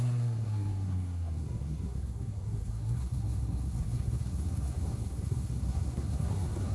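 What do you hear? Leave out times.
GM LS3 6.2-litre V8 cold start.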